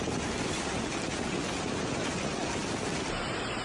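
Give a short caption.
Hail falling heavily, a dense patter of stones striking the pavement and hail-covered ground.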